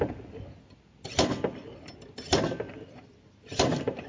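A 5-pound slide hammer's weight slammed back against its stop four times, about once every second and a quarter, each a sharp metallic clank with a brief ring, yanking on a jaw puller clamped on a pulley. The pulley has been on for 15 years, is very tight and is coming off only with difficulty.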